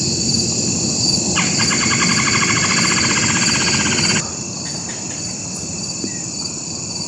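Evening chorus of crickets and other insects: a steady, high-pitched chirring. From about one and a half seconds in, a second, lower trill of rapid, even pulses joins for about three seconds, then stops abruptly.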